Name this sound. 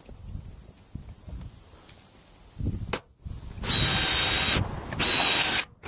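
drill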